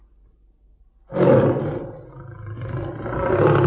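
A loud, drawn-out animal roar or yowl starting about a second in, easing off and then swelling again near the end.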